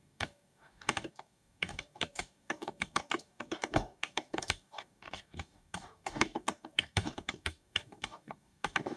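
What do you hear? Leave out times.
Typing on a 60% mechanical keyboard with lubed switches: quick runs of key clicks and clacks, broken now and then by short pauses.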